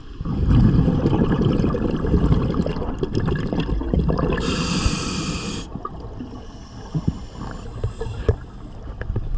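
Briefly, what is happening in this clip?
Scuba diver breathing through a regulator underwater: a long rumble of exhaled bubbles.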